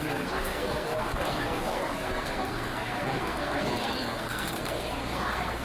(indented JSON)
{
  "title": "竹南第二公有零售市場, Zhunan Township - Walking through the market",
  "date": "2017-01-18 08:33:00",
  "description": "Walking through the market, Traffic Sound",
  "latitude": "24.69",
  "longitude": "120.88",
  "altitude": "14",
  "timezone": "GMT+1"
}